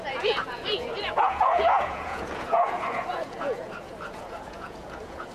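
A dog barking several times, the loudest barks about one to two and a half seconds in, with voices in the background.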